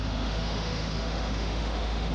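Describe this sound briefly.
Diesel engine of a JCB crawler excavator running steadily.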